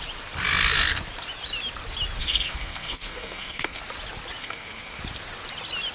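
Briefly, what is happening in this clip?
A background nature recording of small birds chirping.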